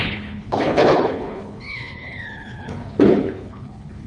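Pool cue striking the cue ball, then the clack of balls colliding and rolling on the table, with a sharp knock again about three seconds in. Between the knocks comes one high cry that falls in pitch.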